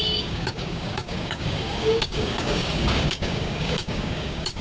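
Heavy meat cleaver chopping goat meat into small pieces on a round wooden chopping block: about eight sharp chops at an uneven pace, the blade striking through the meat into the wood.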